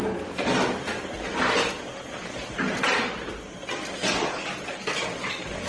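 A pot of ewedu (jute mallow) soup at a rolling boil, stirred with a spoon. Irregular knocks and swishes come about once a second over a steady bubbling noise.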